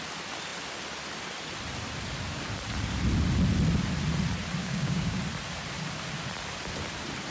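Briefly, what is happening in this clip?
Heavy rain pouring steadily with thunder rolling through it. Deep rumbles come in the first stretch.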